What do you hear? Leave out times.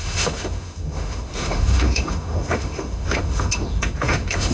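Light, irregular clicks and ticks of gloved hands handling plastic fuel lines and their connectors under a car, during fuel filter removal.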